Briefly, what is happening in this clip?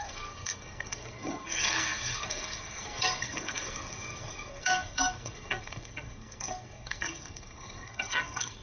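Egg batter sizzling in an unniyappam pan.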